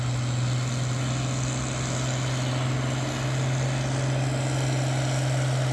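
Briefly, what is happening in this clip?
Turbocharged International Harvester tractor engine running at full load while pulling a weight-transfer sled, a loud, steady drone.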